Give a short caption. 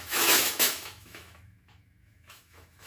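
Brown packing paper and shredded paper filler rustling and crinkling as a wrapped bundle is pulled open by hand.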